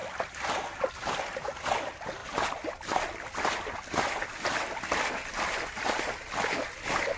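Hands sloshing and scooping through shallow, muddy water, making an irregular run of splashes several times a second.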